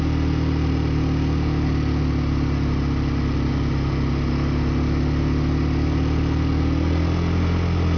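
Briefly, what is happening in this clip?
Quad bike (ATV) engine revving up and down several times.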